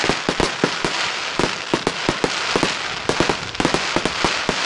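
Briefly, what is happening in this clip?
Fireworks crackling: a dense, unbroken run of small sharp pops with louder cracks among them.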